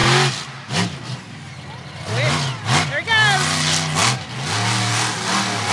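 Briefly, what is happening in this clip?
Monster truck engine revving up and down over and over as the truck jumps and drives, with onlookers' voices and shouts over it.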